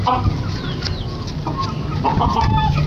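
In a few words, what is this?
chicken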